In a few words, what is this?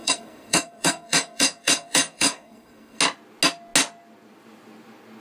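hammer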